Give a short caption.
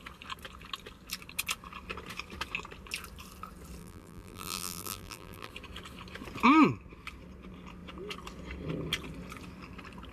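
A person chewing and biting KFC Extra Crispy fried chicken, with many small crunches and mouth clicks as the meat is nibbled off a wing bone.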